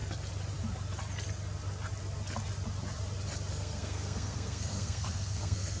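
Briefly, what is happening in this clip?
Steady low hum with a broad hiss over it and a few faint scattered clicks, without a pause or change.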